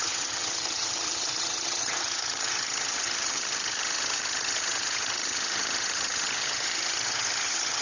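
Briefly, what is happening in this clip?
Spark plugs on a test bench firing from a VW Gol G5 ignition coil pack driven by a Speeduino ECU, a fast, even ticking at a simulated engine speed of about 1,500 rpm.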